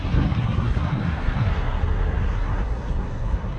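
Wind rushing over the microphone of a camera on a moving bicycle, over the low rumble of city traffic with a double-decker bus just ahead. The rush eases about two and a half seconds in as the bike slows to a stop.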